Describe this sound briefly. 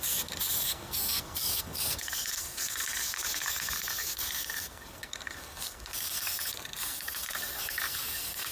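Aerosol spray can of VHT caliper paint hissing as it is sprayed onto metal suspension spring cups, in a run of bursts with short breaks between them.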